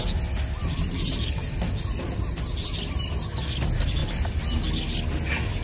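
Insect trill: one steady high-pitched tone, unbroken throughout, over a low background rumble.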